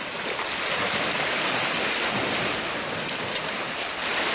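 Lake waves washing onto the shore: a steady rush of surf that swells a little about two seconds in and then eases.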